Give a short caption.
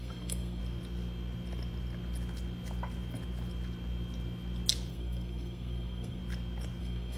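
A person chewing a mouthful of cheese-covered fries, soft wet chewing sounds close to the microphone.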